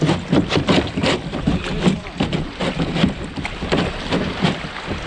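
A fishing kayak moving on the sea: water splashing and slapping against the hull, with frequent irregular knocks, several a second.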